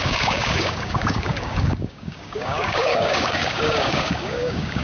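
Water splashing as a small child swims overarm strokes through shallow lake water, his arms and kicks churning the surface.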